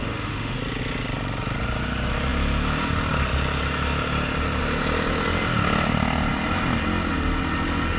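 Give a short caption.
2016 KTM 350 EXC-F's single-cylinder four-stroke engine being ridden on a dirt trail. Its revs rise and fall again and again as the rider works the throttle.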